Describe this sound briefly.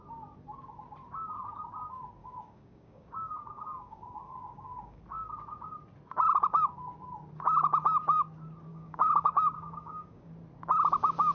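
Zebra dove (perkutut) cooing: bouts of rapid, evenly spaced staccato notes, repeated several times, with shorter, softer broken phrases between the longer runs.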